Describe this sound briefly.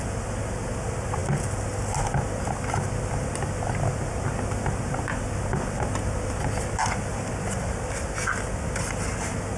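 Hands handling the plastic case of a Walkera Devo 7E RC transmitter while tucking module wiring into its back.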